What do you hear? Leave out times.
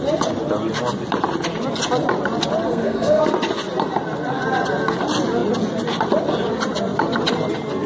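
Sharp cracks of a hard frontón ball (pelota dura) hit by gloved hands and striking the concrete wall, coming at irregular intervals through a rally, over the steady chatter of spectators' voices.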